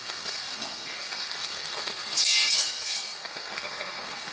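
Water-soaked hydrogel beads seething and crackling around freshly poured molten aluminium as the water boils off into steam, with a brief louder hiss of steam about two and a half seconds in.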